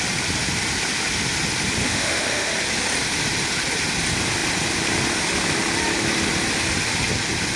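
Arching fountain jets splashing down onto a paved walkway and its drain grating, a steady rush of falling water.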